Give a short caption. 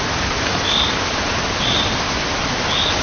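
Steady gentle rain.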